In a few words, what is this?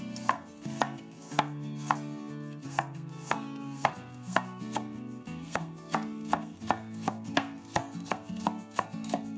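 knife chopping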